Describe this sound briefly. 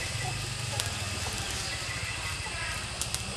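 A small fire of dry bamboo strips and leaves catching light.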